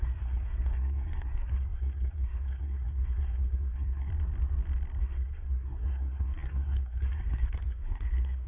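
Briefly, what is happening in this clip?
A bicycle riding fast on a gravel path, heard through a handlebar-mounted camera: a steady deep rumble of wind and vibration on the microphone over the hiss of the tyre on gravel. Small clicks are scattered throughout.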